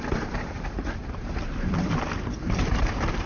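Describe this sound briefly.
Mountain bike descending a dirt trail: tyre rumble and wind on the bike-mounted camera's microphone, with frequent rattles and knocks from the bike over roots and bumps.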